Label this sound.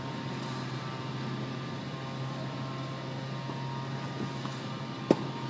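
tennis ball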